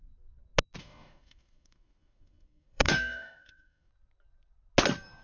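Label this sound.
revolver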